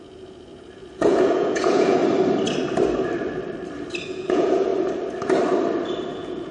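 Tennis balls bounced and struck with rackets on an indoor hard court, a series of sharp pops about a second apart starting about a second in, each trailing off in the echo of a large hall.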